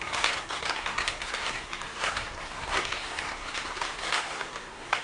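Old dry newspaper crinkling and rustling as it is unwrapped by hand from a small glass, in quick irregular crackles.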